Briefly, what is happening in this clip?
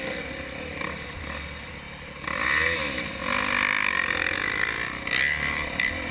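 Yamaha YZ250F four-stroke single-cylinder dirt bike being ridden on a trail, picked up by a helmet camera.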